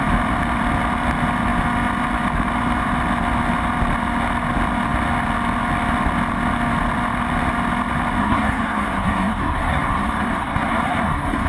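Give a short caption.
Small Cox glow-fuel two-stroke model engine on a Shrike tether car, running flat out at a steady pitch as the car laps on its tether, heard close up from the onboard camera.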